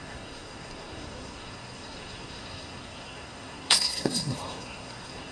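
A golf disc strikes the metal disc golf basket with a sharp clank about three and a half seconds in, ringing briefly as it glances off: a missed putt. Before that there is only quiet outdoor background.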